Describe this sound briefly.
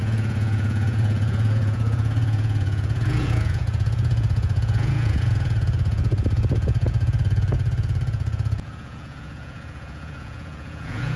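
Keeway SR250's 223 cc single-cylinder engine running through its stock exhaust in neutral: a steady idle.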